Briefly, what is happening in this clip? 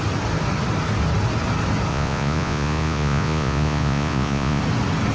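Air conditioning running inside an enclosed Ferris wheel gondola: a steady, deep rushing hum that holds even throughout.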